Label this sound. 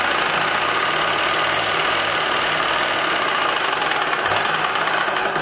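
sewing machine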